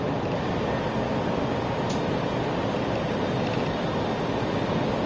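Tokaido Shinkansen train running at speed, heard inside the passenger car: a steady, even rushing noise.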